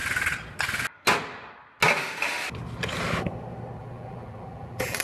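Auto body shop work sounds in quick succession: a steady hiss, a sharp metallic bang with a ringing tail about half a second in, a second hit, more hiss, then a harsh loud noise starting near the end.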